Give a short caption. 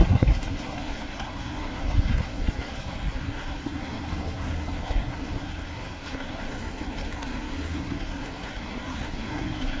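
A Caterpillar 140M motor grader's diesel engine running steadily.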